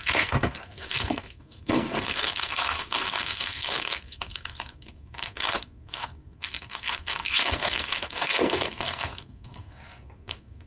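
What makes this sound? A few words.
foil wrapper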